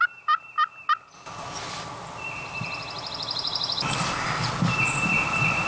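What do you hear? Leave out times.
Turkey friction pot call worked with a wooden striker.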